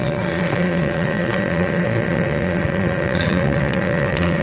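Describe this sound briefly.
Steady machine hum with several fixed pitches, joined by a few faint clicks as hands handle wiring and plastic parts inside a washing machine.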